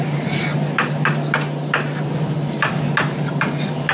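A run of light, sharp clicks at uneven spacing, about two or three a second, over a steady low hum.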